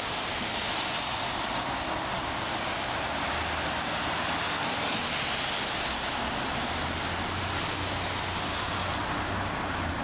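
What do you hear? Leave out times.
American LaFrance ladder truck's engine running as the fire engine pulls out of the station bay, over a steady hiss of cars passing on a wet road.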